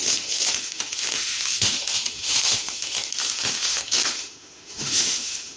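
Plastic packaging crinkling and rustling as grocery items (snack wrappers and a bag of rice) are pulled from a shopping bag and set down on a table, with a few sharper crackles near 1.5 and 3.5 seconds in.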